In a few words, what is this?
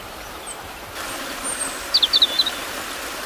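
waterfall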